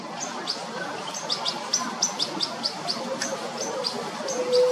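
Juvenile European goldfinch giving rapid, high begging calls, several a second, while the adult feeds it. Near the end a brief steady low hum is the loudest sound.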